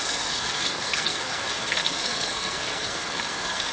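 Kitchen faucet running steadily into the sink.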